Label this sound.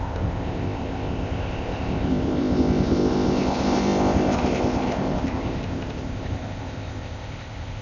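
diesel locomotive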